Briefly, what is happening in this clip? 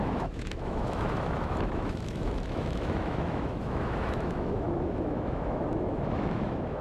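Freefall wind rushing hard over the camera's microphone during a skydive: a loud, steady buffeting rush.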